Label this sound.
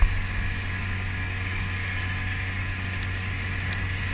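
outboard boat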